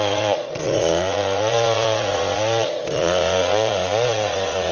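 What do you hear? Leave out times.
Old two-stroke chainsaw running at high revs and cutting through a log.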